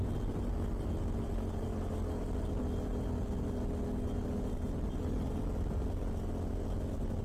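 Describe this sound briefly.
Onboard sound of a Briggs & Stratton LO206 four-stroke single-cylinder kart engine running hard at racing speed, its pitch holding fairly steady with slight dips through the corners, under a heavy low rumble.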